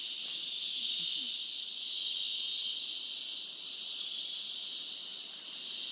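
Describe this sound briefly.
Rainforest insect chorus.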